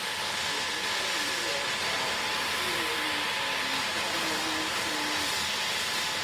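Handley Page Victor K.2's Rolls-Royce Conway turbofan engines running steadily on the ground: a loud, even rushing hiss with a steady high-pitched whine.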